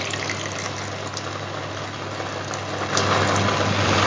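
Red cabbage juice pouring into a pan of reduced red wine, then the sauce simmering faintly in the hot pan with small crackles, a little louder from about three seconds in.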